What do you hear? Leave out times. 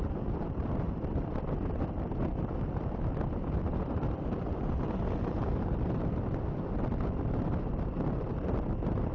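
Heavy wind rushing over the microphone of a camera carried on a moving motorcycle, a loud, steady buffeting with the ride's road noise underneath.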